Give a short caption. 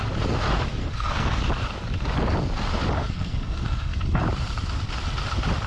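Wind buffeting a GoPro's microphone while skiing downhill, a heavy, uneven rumble throughout. Under it is the continuous hiss and scrape of skis running over packed snow.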